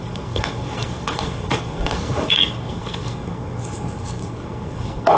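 A few scattered light clicks and taps of something being handled, one with a brief high squeak, then a louder knock near the end.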